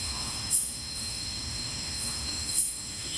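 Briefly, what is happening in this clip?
Night insect chorus: crickets trilling steadily on several high pitches.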